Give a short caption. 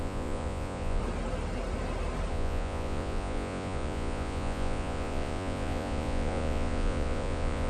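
Airport shuttle bus engine running steadily: a loud, constant low rumble with a steady hum over a wash of engine and apron noise.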